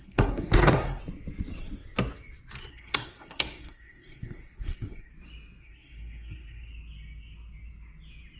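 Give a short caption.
Scattered knocks and clunks of things being handled.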